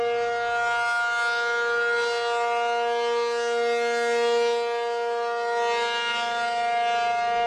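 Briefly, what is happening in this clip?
American Signal T-135AC rotating outdoor warning siren sounding a steady, unwavering Full Alert tone.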